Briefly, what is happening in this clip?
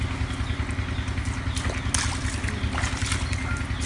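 A motor engine running steadily with an even, pulsing hum, with a few faint splashes of muddy water.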